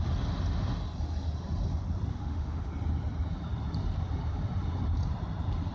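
Steady low rumble of a moving vehicle, heard from inside it, with a faint click about four seconds in.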